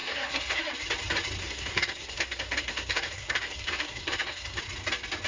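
1996 GMC K3500's 6.5 L turbo-diesel V8 catching on a cold start and running, a fast, dense clatter that comes in suddenly at the start.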